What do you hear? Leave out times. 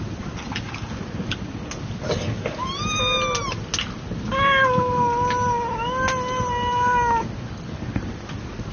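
A cat meowing.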